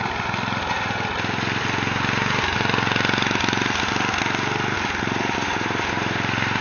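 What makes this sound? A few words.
lawn mower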